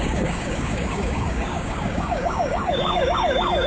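A yelping siren rises and falls in pitch about three times a second over the low rumble of road traffic. It grows louder about three seconds in, joined by a steady high tone.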